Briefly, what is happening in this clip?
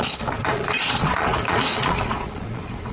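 Socket ratchet clicking in quick bursts as the left crank-arm bolt is tightened onto a square-taper crank.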